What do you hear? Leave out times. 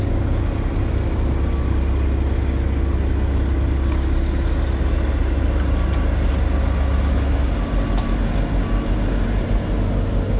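Heavy diesel paving equipment running: dump truck, asphalt paver and roller engines give a loud, steady low rumble.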